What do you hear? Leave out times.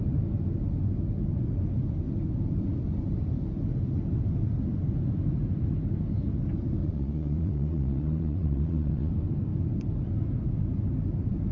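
Steady low rumble of a Boeing 767-300ER's engines and airflow heard inside the passenger cabin on landing approach with the flaps extended.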